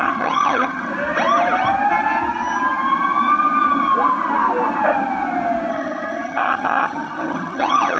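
Fire engine siren heard through a TV speaker: one slow wail rising and then falling over several seconds, with short quick yelps near the start and again near the end.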